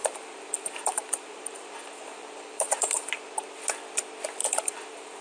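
Typing on a computer keyboard: separate keystrokes in short, uneven runs, with a pause of about a second around one and a half seconds in.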